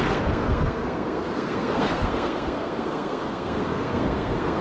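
Surf washing in over a shallow beach, with wind buffeting the microphone in low rumbles.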